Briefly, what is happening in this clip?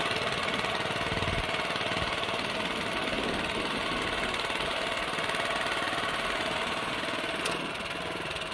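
Honda FJ500 DLX tiller's single-cylinder four-stroke engine running steadily while it drags spring tines through the soil, with a few sharp clicks.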